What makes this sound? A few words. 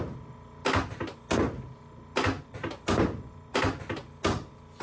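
drop table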